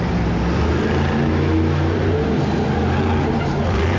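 Monster truck engine running loud and steady, its pitch shifting up and down now and then as it revs.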